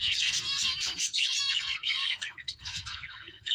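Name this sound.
cage birds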